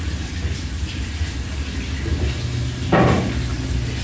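Kitchen knife working a gray mullet fillet on a plastic cutting board, over a steady low hum, with one brief louder sound about three seconds in.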